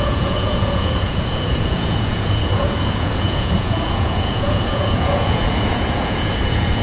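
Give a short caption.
Crickets and other night insects singing steadily in several high, shrill bands.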